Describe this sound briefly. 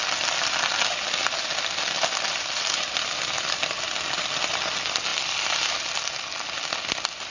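Blanched bracken fern stir-frying in vegetable oil in a wok.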